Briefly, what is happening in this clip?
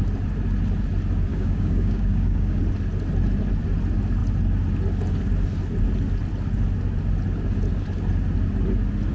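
Canal tour boat's engine running steadily, a low hum with no change in pitch.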